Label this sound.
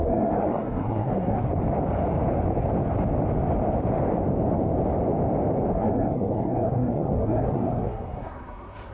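wind noise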